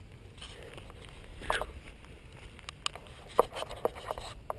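Light rain starting, sparse drops tapping irregularly over a faint steady hiss.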